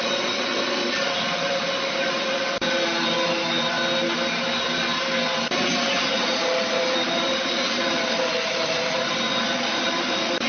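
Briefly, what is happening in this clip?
Thickness planer running with a steady whine while wooden boards are fed through and planed.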